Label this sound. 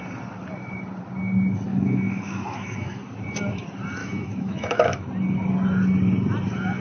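vehicle engine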